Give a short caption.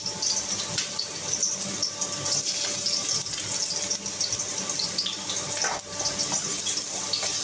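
Kitchen tap running steadily into a sink, with a few clinks and knocks of dishes.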